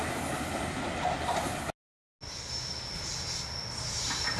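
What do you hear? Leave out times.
A Class 68 diesel-electric locomotive runs past hauling coaches.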